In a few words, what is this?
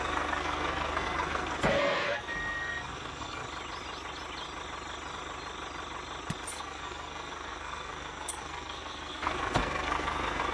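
engine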